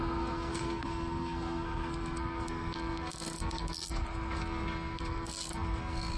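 A steady hum with several held tones throughout, and three short high rasps around the middle and near the end as the spinning reel's drag knob is adjusted by hand.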